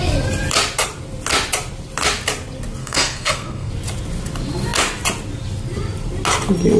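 Kitchen knife chopping red onion on a cutting board: sharp, irregular knocks of the blade striking the board, with short pauses between runs of cuts.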